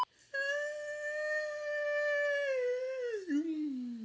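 A short beep, then a long drawn-out vocal sound held on one pitch for about two seconds before sliding steadily down.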